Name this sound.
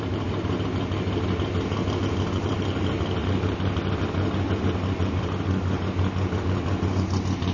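car engine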